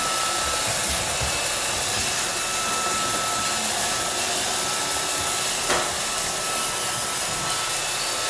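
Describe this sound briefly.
Roomba robot vacuum running on a hardwood floor: a steady whirring hiss with a thin high whine, broken by a few sharp knocks.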